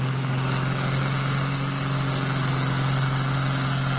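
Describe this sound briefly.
Farmall farm tractor's engine running hard at a steady pitch under full load as it drags a weight-transfer pulling sled.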